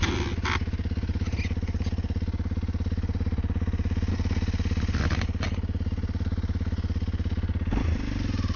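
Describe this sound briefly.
Scattered knocks and clicks.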